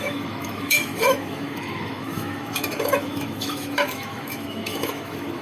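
A metal spoon stirring fried chicken pieces in a pressure cooker, with several sharp clinks as the spoon knocks against the pot's sides.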